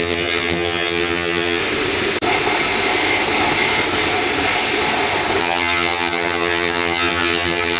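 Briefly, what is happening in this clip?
Sandblast gun in a benchtop blast cabinet blowing abrasive media onto the metal parts of an old oil lamp to strip rust and old finish. It makes a steady hiss of compressed air and grit that starts abruptly and holds even throughout.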